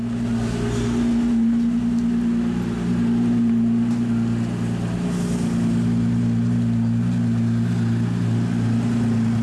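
Brill Steel-tuned 1750 hp Nissan GT-R's twin-turbo V6 idling steadily, fading in over the first half-second.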